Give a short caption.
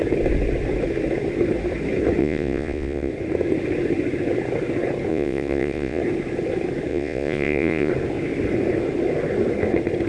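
H0 model locomotive's small electric motor and gear drive humming steadily as it runs along the track, with a few sharp clicks from the wheels over rail joints.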